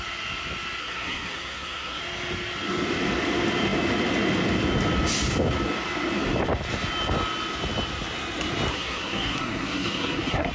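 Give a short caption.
Front-loading garbage truck compacting its load: the engine and hydraulic pump run under load with a steady whine.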